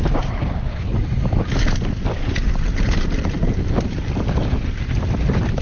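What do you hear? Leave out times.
Wind buffeting the mic of a bike-mounted action camera during a fast mountain-bike descent, over a steady rumble of tyres on dirt and gravel and frequent clatters and knocks from the Transition TR500 downhill bike over rough ground.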